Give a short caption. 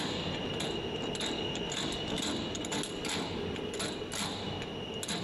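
Metal parts and hand tools clicking and clinking irregularly while the tube loader of a tube loading box is adjusted for height.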